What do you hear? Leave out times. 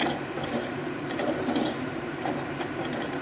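A metal fork fluffing cooked rice in a stainless steel saucepan, scraping and clicking irregularly against the bottom and sides of the pot.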